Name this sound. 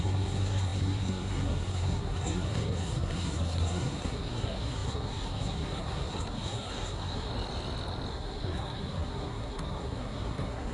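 insects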